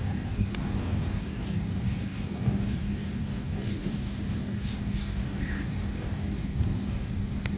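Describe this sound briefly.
Small birds chirping in short, scattered high calls over a steady low hum and a continuous low rumble.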